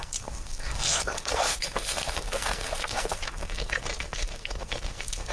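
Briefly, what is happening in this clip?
Close-miked chewing of sweet-and-spicy fried chicken and rice cake from a skewer: many small crunches and wet mouth sounds, irregular and continuous.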